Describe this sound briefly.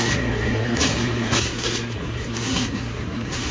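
Thin plastic bags rustling and crinkling irregularly as handfuls of raw meat are pushed into them, over a steady low hum.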